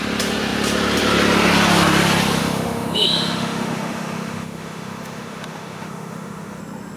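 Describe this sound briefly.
A motor vehicle passing.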